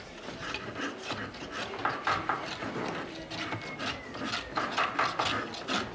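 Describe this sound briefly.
Hand tools rasping and scraping on wood in many short, irregular strokes, as wooden ship-model parts are shaped by hand.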